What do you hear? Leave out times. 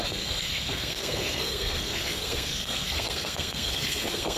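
Footsteps on a leafy forest trail: irregular light crunches and snaps of twigs and leaves underfoot. Under them runs a steady high chorus of night insects.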